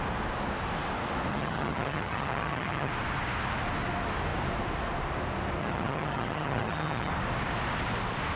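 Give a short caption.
Steady wind rush on the microphone of a moving camera while riding along a city road, with road traffic beneath it.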